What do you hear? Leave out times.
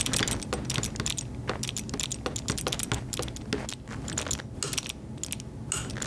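Layered foley of many small mechanical clicks, ticks and rustles, made with hand props such as a ratchet, a hand-crank drill, a metal pulley and a leather jacket.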